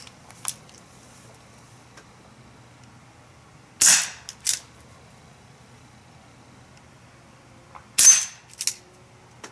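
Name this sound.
BB gun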